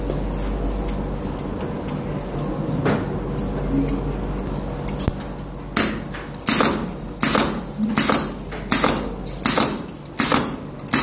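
Relays on a PLC trainer board clicking as the program blinks the tower-light lamps in sequence. A faint regular ticking gives way, about five and a half seconds in, to loud sharp clicks, often in close pairs, about one to two a second, each with a short ringing tail.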